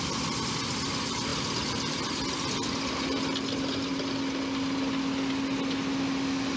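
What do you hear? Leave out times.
John Deere combine harvesters running under load while harvesting canola, engine and threshing machinery making a steady drone with a constant hum.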